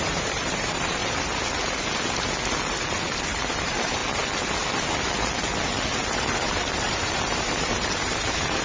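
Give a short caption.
Rain falling steadily on wet concrete paths, puddles and beds of potted seedlings: a continuous, even hiss.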